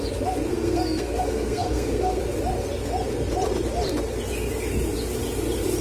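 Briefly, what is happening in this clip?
Several domestic pigeons cooing together in a cage: low, overlapping, rolling coos throughout, with faint high chirps now and then.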